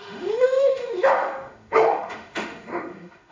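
German Shepherd dog vocalising: a long call rising and falling in pitch, then three sharp barks with room echo, about a second in, at two seconds and just past two and a half seconds.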